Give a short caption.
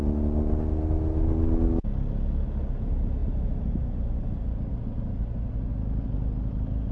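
Motorcycle engine accelerating.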